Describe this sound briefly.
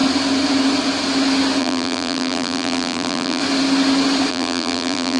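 Light high-wing aircraft's engine and propeller droning steadily in flight: a constant hum under an even hiss.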